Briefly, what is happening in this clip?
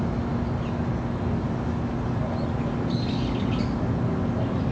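Steady background hum and noise with a few faint, short bird chirps.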